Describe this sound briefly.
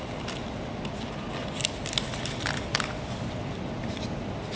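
Clear plastic packaging crinkling as it is handled inside an unboxed sunglasses case.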